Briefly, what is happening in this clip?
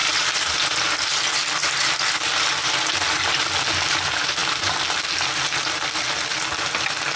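Marinated chicken pieces sizzling as they fry in hot oil in a non-stick wok, stirred with a wooden spatula.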